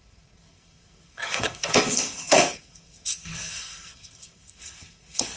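Small earring parts being handled and set down on a tabletop: a short cluster of rustles and knocks between about one and two and a half seconds in, the loudest a sharp tap, then a few faint scrapes.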